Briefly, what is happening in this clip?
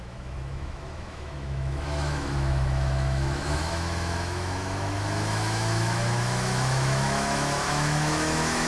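Toyota 86's naturally aspirated flat-four engine under a dyno run.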